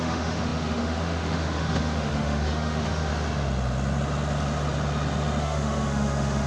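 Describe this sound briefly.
JCB backhoe loader's diesel engine working under load as the front bucket pushes dirt, its pitch rising and falling over and over as the throttle goes up and down.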